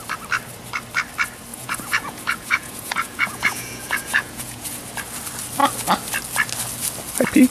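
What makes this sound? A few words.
duck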